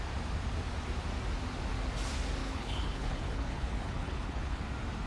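Steady street traffic on a busy avenue: a continuous low rumble of car engines and tyres, with a brief hiss about two seconds in.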